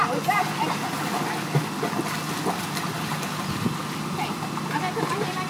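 Indistinct, high-pitched voices chattering in the background of a swimming pool, with light splashing from a child kicking in the water.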